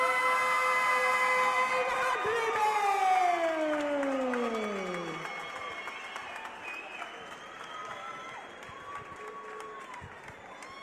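Ring announcer drawing out the winner's name in one long held shout that slides down in pitch and ends about five and a half seconds in, over crowd cheering and applause. The cheering and applause carry on more quietly after the call ends.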